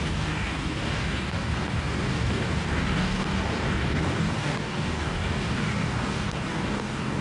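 Steady hiss of heavy rain on a waterlogged road, with a bus's diesel engine humming as it drives away over the potholes. A few sharp ticks stand out here and there.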